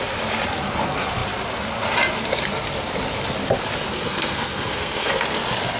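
A metal spoon stirring chopped spinach in a stainless steel pot, with a few sharp clicks as it knocks against the pot, over a low steady hiss of the greens cooking.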